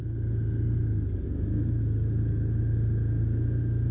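Can-Am Commander side-by-side's V-twin engine running steadily under way, a low even drone heard from the driver's seat.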